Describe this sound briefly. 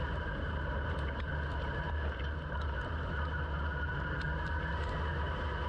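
Vehicle engine running loud and steady, its pitch wavering slightly.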